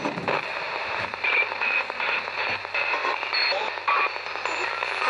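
Spirit box, a radio modified to sweep continuously across the stations, giving a steady hiss of static broken by quick chopped snatches of broadcast sound.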